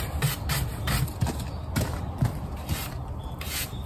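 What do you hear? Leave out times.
Hand sanding of car grille bars with 400-grit sandpaper before primer surfacer: irregular quick rubbing strokes over a low rumble.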